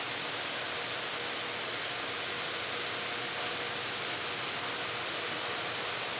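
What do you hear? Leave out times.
Auger running steadily, conveying soybean seed up into an air seeder's tank: an even, loud hiss of seed flow with a faint steady motor hum under it.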